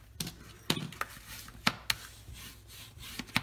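Hands pressing and smoothing a sheet of cardstock just folded in half, creasing the fold flat: soft paper rubbing with several sharp light taps and clicks scattered through.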